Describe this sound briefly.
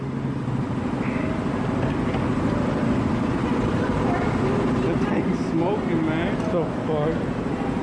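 A hammer strikes a steel bar driven into an Infiniti G35 catalytic converter held in a vise, to break up and knock out the catalyst core.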